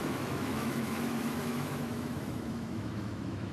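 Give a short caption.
A field of 305 sprint cars' V8 engines racing on the dirt oval, a dense, continuous engine sound.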